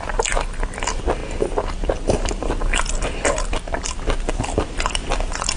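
A person chewing crunchy food close to a clip-on microphone, with many irregular crunches and mouth clicks.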